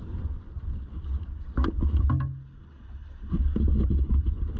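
Drag boat on the water: a low rumble with irregular thumps, a sharp knock about one and a half seconds in, then a brief lull before the rumble picks up again.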